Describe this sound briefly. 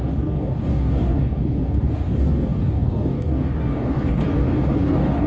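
Inside a JR Shikoku 8000 series electric express (renewed S4 set with Toyo Denki hybrid SiC VVVF drive) running at speed: a steady rumble of wheels on rail with a faint steady whine.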